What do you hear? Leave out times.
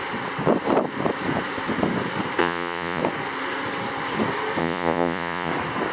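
Doosan DX 235LC-5 crawler excavator working: its Doosan DL06P diesel engine and hydraulics run steadily with a held hum while the machine swings and digs.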